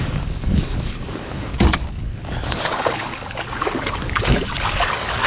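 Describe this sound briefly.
Water splashing beside a fishing kayak as a hooked bass thrashes at the surface and is landed.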